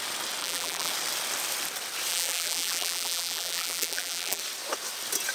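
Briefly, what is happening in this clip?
Onion, capsicum and tomato sizzling in hot oil in an aluminium wok.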